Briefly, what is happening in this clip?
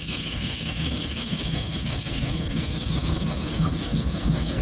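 Steel kitchen knife blade being sharpened by hand on a whetstone.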